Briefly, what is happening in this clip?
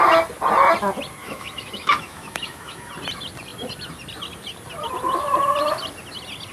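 Blue light Brahma mother hen clucking to her brood in scattered runs of calls, a few louder ones spread through, with chicks peeping softly in between.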